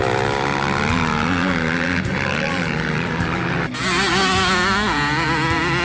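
Motocross dirt bike engines revving, their pitch rising and falling with the throttle as the bikes ride past. About three and a half seconds in, the sound switches abruptly to a louder, higher-pitched engine.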